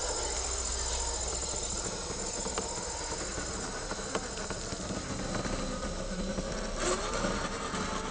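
The electric motor and geared drivetrain of a Traxxas TRX-4 1:10-scale RC crawler whining as it crawls, the pitch wavering up and down with the throttle.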